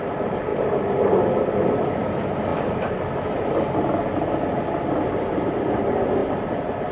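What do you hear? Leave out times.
Reading & Northern EMD GP38-2 diesel-electric locomotives running steadily as they roll past.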